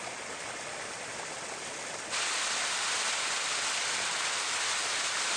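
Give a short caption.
Water of a volcanic hot spring running steadily in a shallow pool.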